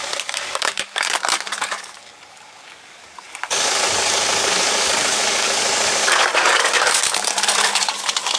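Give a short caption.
Car engine running, with clusters of sharp cracks and crunches as a car tyre rolls over plastic toys and crushes them.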